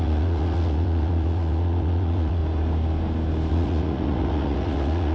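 Small outboard motor running steadily under way, pushing an inflatable boat at speed.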